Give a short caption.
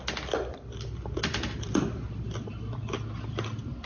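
Scattered small clicks and crunches of children handling hard candy pieces on a wooden table and chewing candy.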